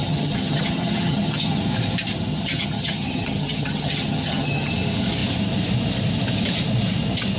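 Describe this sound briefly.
Nasi goreng frying in a large steel wok, the metal spatula scraping and clinking against the wok many times as the rice is tossed, over a steady rushing noise.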